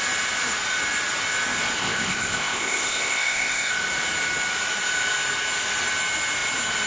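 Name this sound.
belt sander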